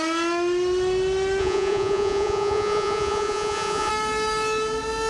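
Tornado warning siren winding up to a steady high wail, held for several seconds, then starting to wind down in pitch near the end.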